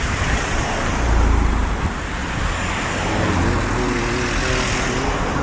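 Street traffic: cars driving past on the road, with a low rumble that swells as one passes close about one and a half seconds in.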